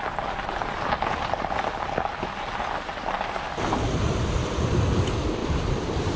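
A steady hiss with scattered light ticks. About three and a half seconds in it changes abruptly to the fuller rushing of a shallow, rocky stream running over a riffle, with a low rumble of wind on the microphone.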